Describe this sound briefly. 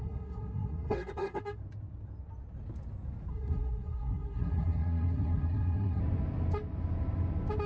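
Cabin sound of a front-engined Hino AK intercity bus running at speed: a steady low engine and road rumble. A vehicle horn sounds over it.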